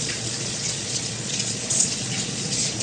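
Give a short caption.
Kitchen faucet running faintly while hands are washed under it, the splashing swelling and fading a few times.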